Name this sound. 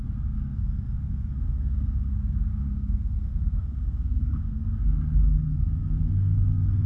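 boat engine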